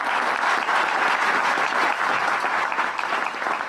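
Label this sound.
applause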